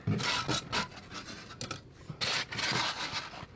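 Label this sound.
polystyrene foam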